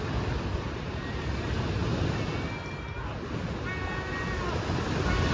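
Sea waves washing and rumbling steadily, with seagulls calling over them: a short call a little before two and a half seconds in, a longer, slightly falling call about three and a half seconds in, and another starting near the end.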